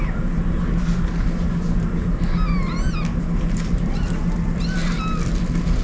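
Newborn kittens mewing in thin, high-pitched cries, each rising and falling in pitch. They come in three short bouts: at the start, about two and a half seconds in, and about four and a half seconds in.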